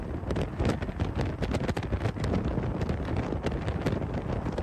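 Wind buffeting the microphone over vehicle road noise, a loud, rough rush with constant crackling.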